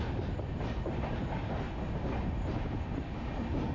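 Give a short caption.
Passenger express train moving out through a station, its coach wheels clattering over rail joints and points over a steady rumble.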